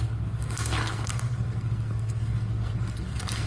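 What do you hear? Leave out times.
Slime being squeezed and stretched by hand, giving irregular sticky crackles and pops over a low steady hum.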